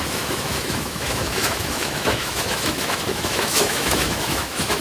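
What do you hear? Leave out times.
A tight group of people shuffling and scuffing their feet together on a dirt floor, with clothing rustling: a dense, irregular patter of small scrapes and knocks over a low rumble.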